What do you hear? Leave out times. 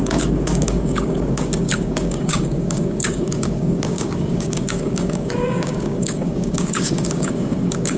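Raw rice being chewed: small sharp crunches and clicks of hard grains, irregular and scattered.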